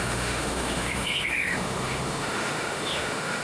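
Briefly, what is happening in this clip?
Red-whiskered bulbul calling: short, quick chirpy phrases repeated at irregular intervals.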